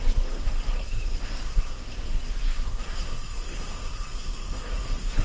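Steady electrical mains hum with a buzz from the building's powered equipment. A higher hum tone drops out near the end, and there are a few faint taps.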